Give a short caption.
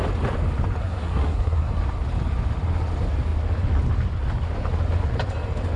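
Honda Transalp XL600V's V-twin engine running steadily under way, with wind buffeting the microphone and scattered clicks and knocks throughout.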